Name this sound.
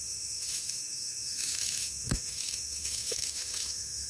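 insects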